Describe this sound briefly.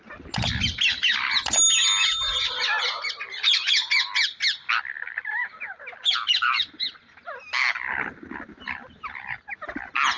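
A flock of rose-ringed parakeets squawking and chattering, with many short, shrill calls overlapping. Bursts of wing flapping come close by several times as birds take off and land.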